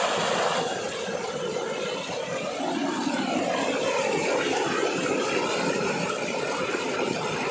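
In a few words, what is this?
waterfall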